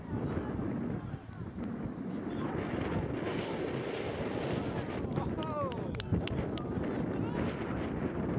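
Wind buffeting the camera microphone with a steady rumble, over distant shouting from players on an open football pitch. The shouts are loudest about five to six seconds in, around a goalmouth scramble, with a few sharp knocks.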